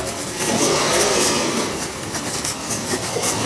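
Pen writing on paper: a run of short, scratchy strokes.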